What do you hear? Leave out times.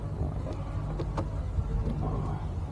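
Steam traction engine under way, its motion and gearing clattering rapidly and steadily.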